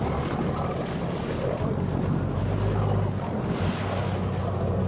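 Wind rushing over the microphone aboard a boat at sea, over the wash of the water and a low steady hum from the boat.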